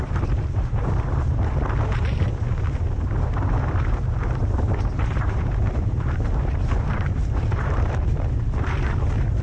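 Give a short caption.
Heavy wind buffeting the microphone as a windsurf board planes over choppy sea, with the steady rush and splash of water and spray against the board.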